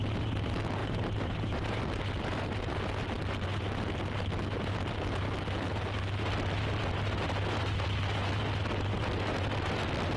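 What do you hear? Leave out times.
Drag car's engine running at low speed as the car rolls along, with heavy wind buffeting the microphone.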